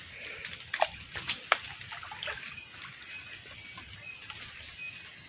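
Water splashing and sloshing in a shallow stream, with a few sharp splashes between a half and one and a half seconds in. Faint high chirping runs under it throughout.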